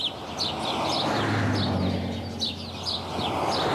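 Small birds chirping, many short falling chirps in quick succession, over outdoor background noise with a low hum that swells and fades.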